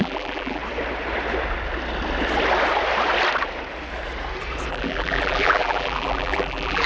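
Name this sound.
water lapping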